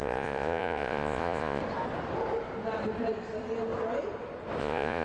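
A dog whining in long, drawn-out high tones, three times, over the steady murmur of a large indoor hall.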